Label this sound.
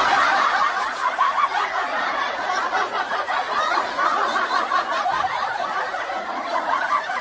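laughter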